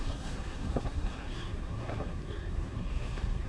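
Wind rumbling on the microphone over water lapping around a drifting jet ski, with a few faint short clicks.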